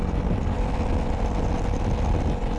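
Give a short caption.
Honda CRF300L's single-cylinder engine accelerating through the gears, heard from on board.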